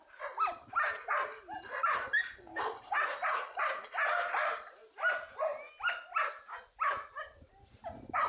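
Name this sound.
dog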